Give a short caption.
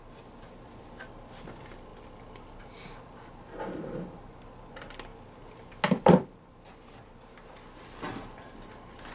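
Sharp plastic clicks and knocks of the Sony FH-B50CD receiver's casing being handled and fitted back together by hand.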